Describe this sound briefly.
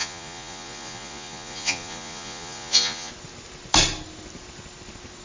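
A small carburetor and a metal hand tool being handled while the carburetor is refitted to a string trimmer: about seven scattered light clicks and taps.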